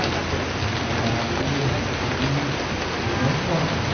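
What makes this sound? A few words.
rain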